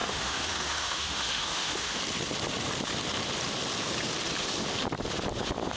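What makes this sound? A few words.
wind noise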